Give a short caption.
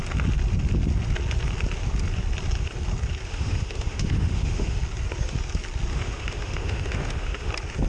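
Wind rushing over the microphone of a bicycle riding on a gravel road, with the tyres crunching over loose gravel and small clicks and rattles from the bike.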